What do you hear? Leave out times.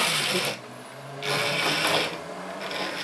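An OO gauge model locomotive running on its track, its small electric motor and wheels making a steady whir.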